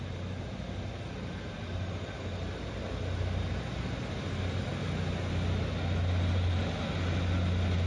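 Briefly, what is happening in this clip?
Northern diesel multiple unit pulling out of the station, its diesel engine running with a steady low hum.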